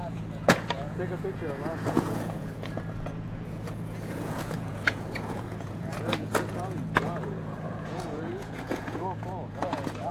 N Moore St, New York, NY, USA - Tribeca Skatepark, Pier25
Tribeca Skatepark, Hudson River Park Pier 25
NYC, New York, USA, June 2019